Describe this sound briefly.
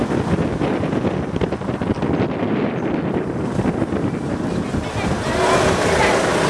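Wind noise on a handheld camera's microphone, a dense rush of noise outdoors.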